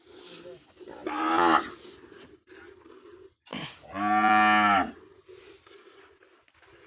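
Cattle mooing twice: a shorter call about one and a half seconds in that bends down in pitch at its end, then a louder, longer moo around four and a half seconds in.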